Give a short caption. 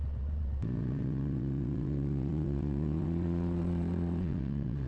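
Harley-Davidson motorcycle's V-twin engine heard from the rider's seat.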